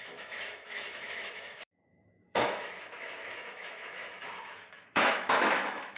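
A child's clear plastic dome toy with loose balls inside, rattling and clattering as it is handled. About five seconds in come several loud, sharp plastic knocks close together.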